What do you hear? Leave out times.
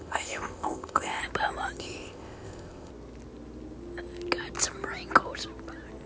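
A person's hushed, whispery breathing and vocal sounds.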